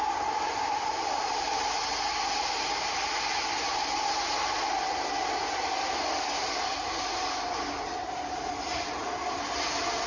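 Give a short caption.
Interior running noise of a Kawasaki–CRRC Qingdao Sifang C151B metro train under way, with a steady high whine over the rumble of the car.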